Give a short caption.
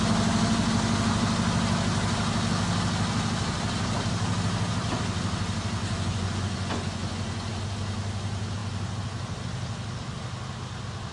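First-generation diesel multiple unit's underfloor diesel engines running.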